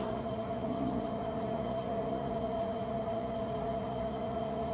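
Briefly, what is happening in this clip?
Tilt table's drive running with a steady hum of several fixed tones as it slowly tilts a tracked vehicle further over.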